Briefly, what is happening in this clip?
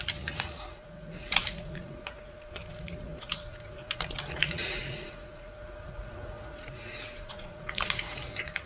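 A fig bar's plastic wrapper being torn open and crinkled.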